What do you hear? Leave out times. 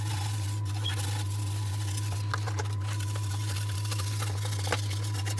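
Cloth rubbing and wiping over a plastic headlight reflector and lens, with a few light clicks from handling the parts. A steady low hum runs underneath.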